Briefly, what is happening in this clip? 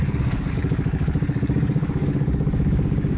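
Small boat engine running steadily and loudly, close by, with a fast even pulse.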